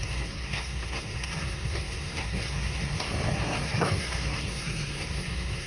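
Chopped mushrooms sizzling steadily in a frying pan, with a few light clicks and knocks as they are stirred in the pan.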